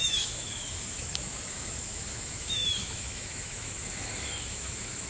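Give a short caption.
Summer outdoor ambience: insects keeping up a steady high-pitched drone, with a handful of short, falling bird chirps scattered through it over a low background rumble.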